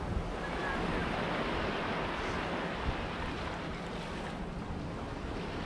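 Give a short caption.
Small sea waves breaking and washing up over sand and rocks at the shoreline, a continuous hiss that swells each time a wave runs in and eases as it draws back. An uneven low rumble of wind on the microphone runs under it.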